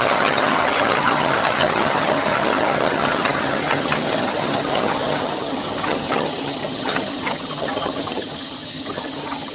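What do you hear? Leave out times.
7¼-inch gauge live-steam miniature locomotive hissing steadily.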